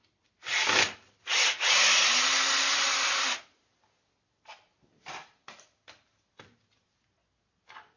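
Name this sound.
cordless drill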